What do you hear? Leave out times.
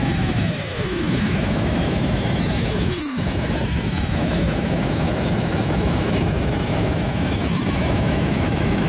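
Freight train of covered hopper cars rolling past on a curve: a steady rumble of wheels on rail.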